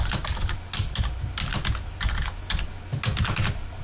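Computer keyboard typing: irregular single keystrokes as a password is entered, with a quick run of keys near the end.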